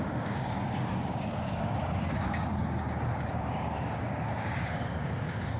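Steady, continuous noise of freeway traffic, an even rush of tyres and engines with no single vehicle standing out.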